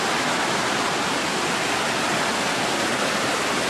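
Shallow rocky creek rushing over stones and small rapids: a steady rush of water.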